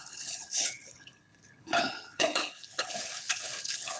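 A hand mixing wet onion bhaji batter of sliced onions and gram flour (besan) in a stainless steel bowl: squelching and scraping against the bowl in irregular strokes, with a few sharp knocks about two seconds in.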